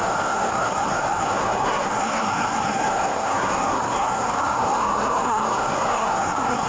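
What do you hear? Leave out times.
Motorcycle riding on a winding mountain road, heard from on board: the engine runs steadily under a constant rush of wind, and its pitch rises and falls gently with speed through the bends.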